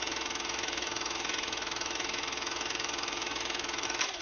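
A machine running with a rapid, even clatter over a low hum, which winds down and stops about four seconds in.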